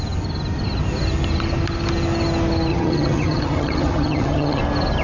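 Top Flite P-40 electric RC plane's motor and propeller whining as it flies overhead, a steady tone that sags slightly in pitch, over low wind rumble on the microphone. A rhythm of short high chirps, about three a second, runs behind it, and a single sharp click comes about one and a half seconds in.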